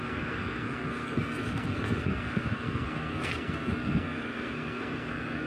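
Electric desk fan running with a steady whir and low hum. A few light scrapes and taps of a pencil on paper come through in the middle.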